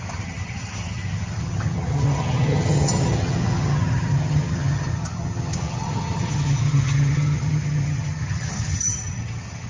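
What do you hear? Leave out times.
Firefighter turnout gear being pulled on in a hurry: heavy fabric rustling and clasps clinking.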